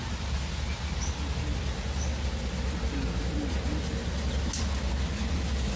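Wind buffeting the microphone as a steady low rumble, with two faint high bird chirps in the first few seconds and one sharp click about five seconds in.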